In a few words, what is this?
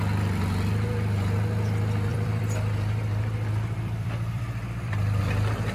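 bulldozer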